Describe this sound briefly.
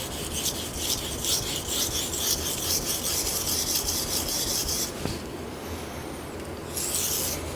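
Steel kitchen knife edge being sharpened on a wet Tsushima nagura Japanese natural whetstone.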